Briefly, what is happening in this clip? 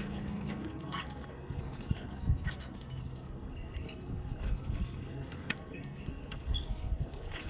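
Insects droning steadily at a high pitch.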